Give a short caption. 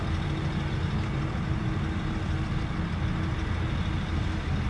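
Heavy dump truck's diesel engine running steadily as it tips its bed to dump a load of dirt and rock.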